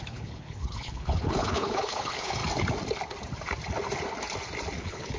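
Water trickling and splashing, with scattered light knocks and clicks.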